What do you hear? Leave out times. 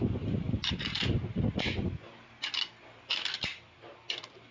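Sharp metallic clicks and clacks of a Rock Island Armory 1911 pistol being worked by hand, its slide racked back and let go, scattered all through. Three longer stretches of low rubbing handling noise come from the gun and hands near the microphone.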